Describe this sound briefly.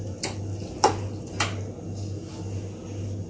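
Spoon mixing grated boiled bottle gourd into yogurt in a plastic bowl.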